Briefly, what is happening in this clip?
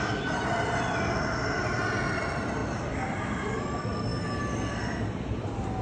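Roosters crowing in a poultry barn.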